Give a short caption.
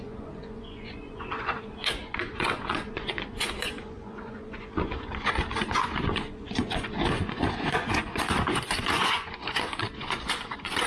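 Plastic lure packaging handled in the hands: a clear plastic tray and plastic bags of soft-plastic baits crinkling and clicking in quick, irregular bursts.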